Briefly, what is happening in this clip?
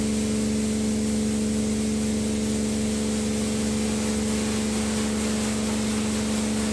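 Tammermatic T700 Lux touchless car wash spraying: a loud, steady machine hum with the hiss of water jets over the car.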